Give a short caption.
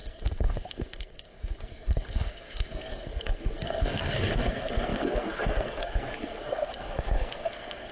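Underwater sound through a GoPro's waterproof housing.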